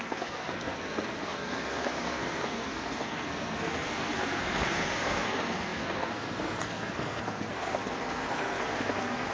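Steady hiss of street traffic, swelling about halfway through.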